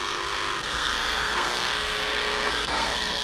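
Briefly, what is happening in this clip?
Electric dog clippers running steadily as they shave through a dog's coat.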